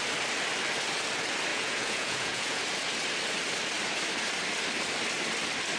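Audience applauding, a steady dense clapping that holds an even level throughout.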